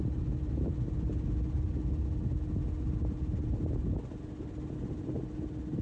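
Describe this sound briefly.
Sailboat's engine running steadily under way, a constant hum under a gusty low rumble of wind buffeting the microphone.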